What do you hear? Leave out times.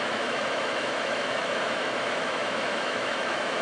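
Fume extractor fan running steadily: an even rushing noise with a faint hum in it, unchanging throughout.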